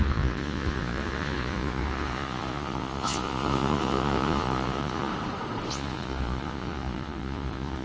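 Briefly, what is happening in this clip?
Sea washing against breakwater rocks, with wind rumbling on the microphone.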